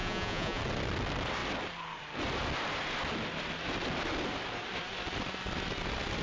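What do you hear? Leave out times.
125cc two-stroke kart engine running hard at track speed, heard from onboard with heavy wind noise on the microphone.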